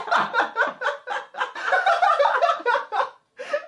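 People laughing in quick repeated bursts, breaking off briefly near the end.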